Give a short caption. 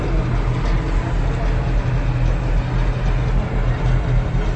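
Wind buffeting the microphone.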